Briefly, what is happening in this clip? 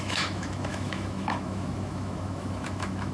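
A few light clicks and taps as a small glass essential-oil bottle is handled and opened.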